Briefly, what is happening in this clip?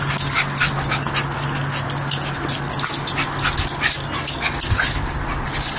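West Highland terrier puppies and Cairn terriers scuffling in play on paving slabs: many quick clicks and scrabbling sounds.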